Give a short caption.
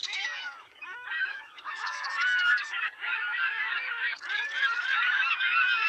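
A large flock of birds calling over one another in a dense chorus.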